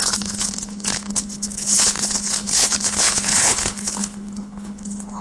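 A trading card pack wrapper being torn open and crinkled in the hands: dense crackling rustle that dies down about four seconds in.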